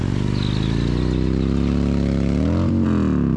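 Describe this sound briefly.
Harley-Davidson V-twin motorcycle engine under way, its pitch rising and falling several times as the throttle is opened and closed.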